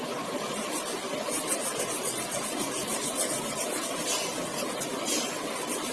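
Pencil scratching on paper in short, faint strokes over a steady background hiss.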